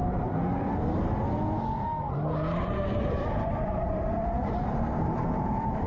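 Two drift cars sliding through a corner in tandem: the engines rev up and down with the throttle over continuous tyre squeal. The camera car is a turbocharged 1JZ-engined Lexus IS300 and the car ahead is a Corvette.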